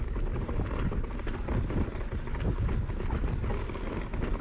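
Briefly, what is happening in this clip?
Wind rushing over the camera microphone together with the tyres and frame of a Santa Cruz Megatower mountain bike rumbling and rattling down a rocky dirt trail, with frequent knocks and clatters as it hits stones and bumps.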